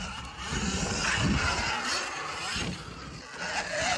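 Sur-Ron electric dirt bike riding over dirt and grass: a faint motor whine under tyre and wind noise, with a dull thump about one and a half seconds in.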